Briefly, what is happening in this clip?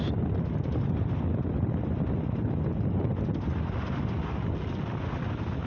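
Steady wind rush on the microphone and road noise from riding along a paved road, with no clear engine note.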